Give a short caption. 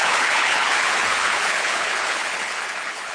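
Large concert crowd applauding.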